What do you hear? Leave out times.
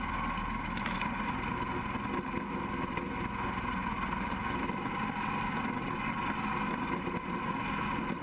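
Mini swamp buggy's engine running steadily as it drives through shallow swamp water, with water churning and splashing around the tyres.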